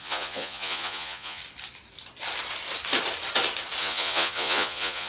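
Clear plastic shrink-wrap being peeled and pulled off a paperback book, crinkling and crackling in fits, with a short lull about one and a half seconds in.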